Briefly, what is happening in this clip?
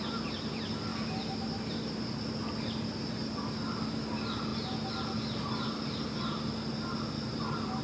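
Steady background hum and a high, even hiss, with many short chirps and little falling twitters repeated over them.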